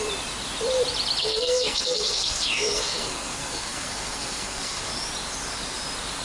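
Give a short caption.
Wild birds singing.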